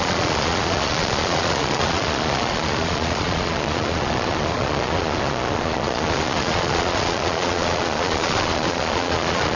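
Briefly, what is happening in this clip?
Small sea waves breaking and washing up a sandy beach.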